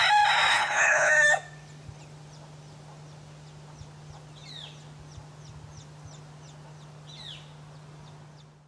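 A white Silkie rooster crows once, for about two seconds. Afterwards only faint high chirps and a steady low hum remain.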